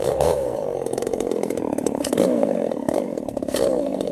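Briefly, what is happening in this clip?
Two-stroke chainsaw cutting into the base of a sengon (Falcataria moluccana) trunk in three bouts. Its engine note wavers as the chain bites under load and drops back to lighter running between cuts.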